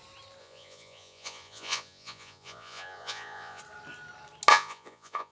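Clicks and taps from a plastic Coca-Cola bottle being handled, with one loud sharp crack a little under four and a half seconds in, then a few knocks like footsteps on wooden planks.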